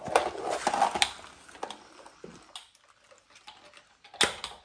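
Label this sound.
toys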